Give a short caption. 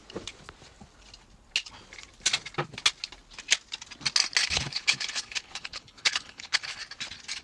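Plastic parts of a transforming robot toy clicking, snapping and rattling as they are folded and locked by hand, turning the robot into a fire truck.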